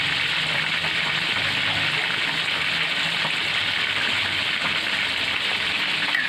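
Stir-fried jengkol in sweet soy sauce sizzling and bubbling in a wok as its last liquid cooks down, a steady hiss, with a few light scrapes of a metal spatula.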